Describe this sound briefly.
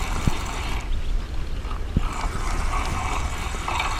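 Spinning feeder reel being wound in spells while a hooked fish is played, the retrieve whirring on and off, over a low rumble of wind on the microphone.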